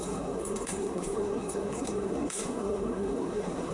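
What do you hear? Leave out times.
A few scattered light clicks and knocks of kitchen handling.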